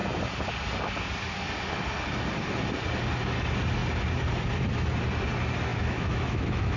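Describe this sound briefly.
Diesel engine of an EMD GP38-2 road-switcher locomotive running with a steady low drone as it rolls slowly past at the head of a passenger train. Wind buffets the microphone a few times.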